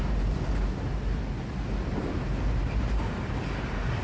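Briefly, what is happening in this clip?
Freight train of wagons carrying truck semitrailers passing close below: a steady rumble of wheels on the rails.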